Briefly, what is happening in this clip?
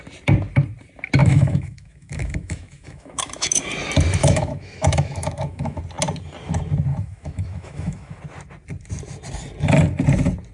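Metal clinks, rattles and scrapes of a new compression angle stop and plumbing wrenches being handled and fitted onto a copper supply pipe. Irregular knocks and scrapes, louder in a few bursts.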